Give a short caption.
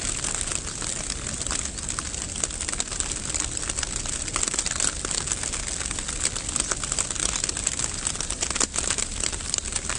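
Steady rain falling, a dense, even patter of fine crackling drops.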